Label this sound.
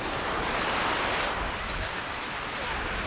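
ocean waves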